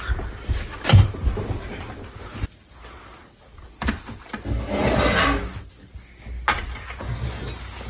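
Raw lamb rib pieces being handled and laid into a round metal baking tray: soft rubbing and handling noises with a few sharp knocks, the loudest about half a second in.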